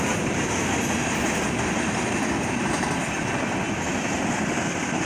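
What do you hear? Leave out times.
Freight train cars (autoracks, boxcars and tank cars) rolling past at a grade crossing: a steady, unbroken noise of steel wheels on the rails.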